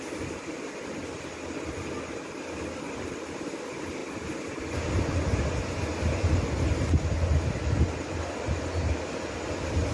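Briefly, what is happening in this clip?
Graphite pencil shading on a sketchbook page: irregular rubbing strokes heard as a low, scratchy rumble over steady background noise.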